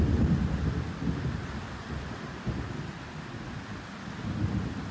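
Heavy rain pouring down steadily, with a roll of thunder that breaks in just after the start, is loudest at first, and rumbles on with a couple of weaker swells.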